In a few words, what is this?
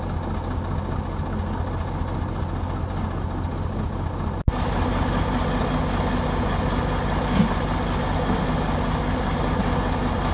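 diesel locomotive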